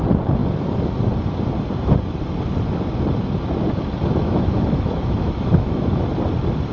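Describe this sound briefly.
Wind buffeting the microphone while riding an Aprilia RS4 125, a four-stroke single-cylinder 125cc sports bike, at about 25 mph, with the bike's engine and road noise running underneath.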